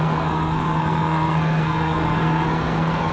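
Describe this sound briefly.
Multiplex FunCub RC plane's electric motor and propeller running at steady cruise throttle, picked up close by the camera on the wing with wind rushing past.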